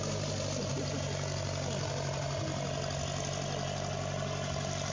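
Aerobatic propeller plane's piston engine idling steadily on the ground.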